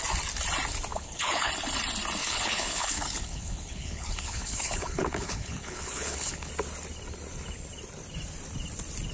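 Water splashing and sloshing in a plastic bucket as it is dipped into shallow floodwater and set down, with knocks from handling the bucket and rustling grass.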